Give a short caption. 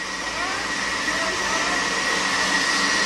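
Electric hand-held rotary grinders running as jade is carved, a steady high whining and grinding noise.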